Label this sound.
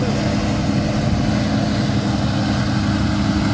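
vehicle engine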